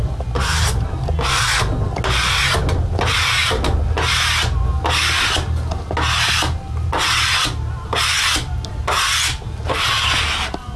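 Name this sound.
rubbing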